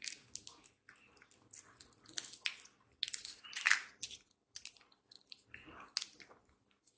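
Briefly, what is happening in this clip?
Two cats licking a moist squeeze-up puree treat from its tube.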